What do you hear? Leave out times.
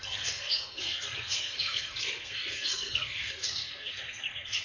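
Small birds chirping busily: a quick, dense stream of short high chirps with brief gaps.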